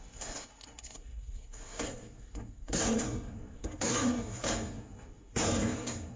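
Hammering on metal: four loud, sharp bangs roughly a second apart, starting about two and a half seconds in, each ringing briefly. Before them come softer knocks and clicks.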